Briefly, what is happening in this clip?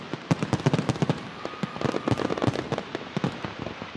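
Fireworks display: a dense, unbroken barrage of aerial shell bursts and crackling, many bangs in quick succession.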